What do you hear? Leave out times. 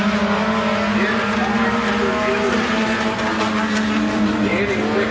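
Several four-cylinder Hornet-class race cars lapping a dirt oval.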